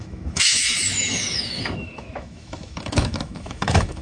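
Light-rail car's passenger doors closing: a sudden loud hiss with a falling whistle, then knocks as the doors shut near the end.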